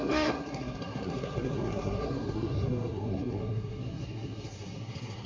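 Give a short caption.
Steam-hauled heritage passenger train passing close by.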